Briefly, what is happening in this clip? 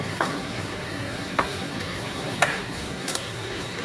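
Kitchen clatter.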